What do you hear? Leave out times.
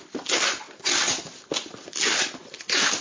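Sealing a cardboard box with packing tape: five short rasping swishes as the tape is handled and pressed onto the cardboard flaps.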